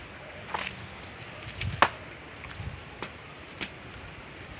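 Rustling with scattered sharp knocks, about six of them, the loudest about two seconds in, from someone moving through low undergrowth.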